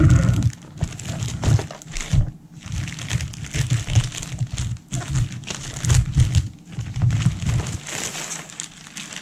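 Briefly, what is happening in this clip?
Glossy plastic poly mailer bag crinkling and rustling in irregular bursts as hands open it and pull a cardboard box out.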